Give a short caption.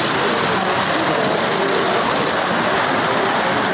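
O gauge model train running round the layout on metal track: a steady rumble of wheels on rails, with a crowd murmuring in the hall behind it.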